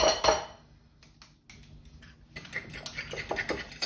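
A fork beating egg into mashed banana in a glass mixing bowl, with quick, irregular clinks of metal on glass starting about halfway through. There are a couple of sharp knocks at the very start.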